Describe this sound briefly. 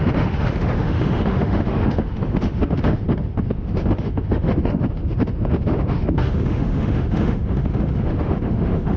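Heavy wind buffeting the microphone on a moving motorcycle, over a steady low rumble from the engine and road.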